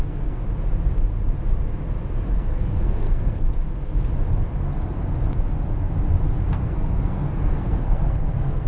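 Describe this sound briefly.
Inside the cabin of a 2005 BMW X5 4.4i, its 4.4-litre V8 drones steadily at highway cruising speed over constant road and tyre rumble.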